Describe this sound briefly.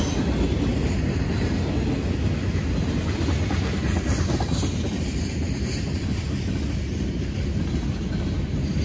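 Freight train rolling past close by.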